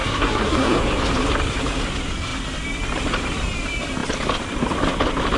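Electric mountain bike rolling fast down a dirt trail: a steady rush of tyre and trail noise with quick rattles and clicks from the bike.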